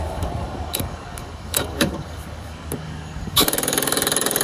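Cordless impact wrench hammering a mower blade bolt tight on the deck spindle, a loud rapid rattle for just over a second near the end that cuts off suddenly. Before it come a few sharp clicks and knocks of tools and parts being handled.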